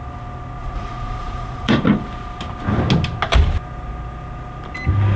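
A few knocks as the glass bowl is set in and the microwave oven door is shut, a short beep about four and a half seconds in, then the microwave oven starts running with a steady low hum.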